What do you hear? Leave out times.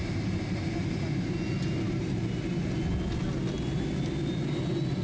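Boeing 767 jet engines running, heard from inside the cabin as a steady, loud roar with a faint whine.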